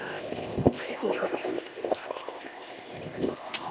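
Indistinct talk of several people nearby, words not clear.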